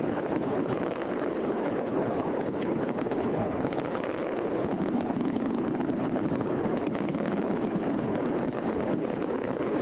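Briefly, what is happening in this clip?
Aerial fireworks of a castillo display firing as a dense, unbroken barrage of bursts and crackle, loud and steady with no pauses.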